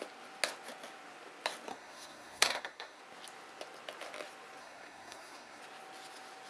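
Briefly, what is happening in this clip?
Cardboard box handled while its seal sticker is cut with a small pointed tool: scattered clicks, taps and scratches.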